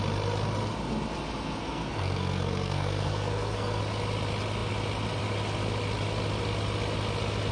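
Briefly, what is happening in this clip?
Sonalika RX 50 tractor's diesel engine working hard in deep mud.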